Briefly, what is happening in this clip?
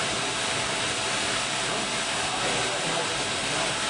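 Friction stir welding of an aluminium susceptor plate: the spinning tool traversing the joint line, heard as a loud, steady hiss.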